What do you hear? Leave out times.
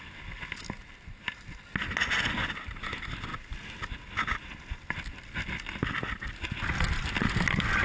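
Mountain bike ridden down a dirt forest trail, heard through a GoPro on the rider: tyres rumbling over dirt and roots, and the bike rattling, with sharp knocks over bumps.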